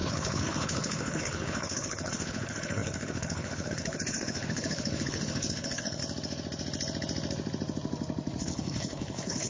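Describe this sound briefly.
Kubota RT120 walking tractor's single-cylinder diesel engine running steadily under load while tilling, fainter as it moves off across the field and louder again as it comes back.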